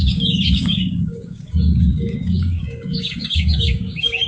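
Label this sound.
bulbul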